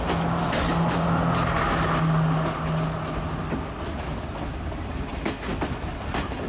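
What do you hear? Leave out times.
Sri Lanka Railway passenger trains passing close by at speed: wheels clattering over rail joints, with carriage rumble throughout.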